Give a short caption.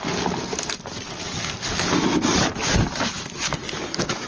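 A padded paper mailing bag being torn and crumpled off a cardboard box: continuous tearing, crinkling and crackling of paper, with rustling of the bag's loose filling.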